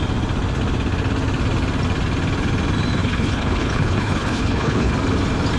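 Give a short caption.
Riding a Royal Enfield Bullet motorcycle through heavy city traffic: the single-cylinder engine runs under way amid steady wind and road noise, with a few short horn toots from the surrounding vehicles.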